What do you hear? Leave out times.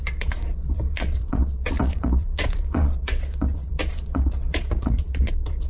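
Hands kneading sticky potato bread dough in a ceramic bowl: many short sticky clicks and slaps over a steady low hum.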